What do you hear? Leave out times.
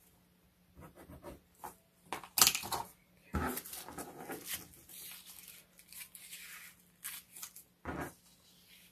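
Scissors cutting tissue-paper sewing pattern.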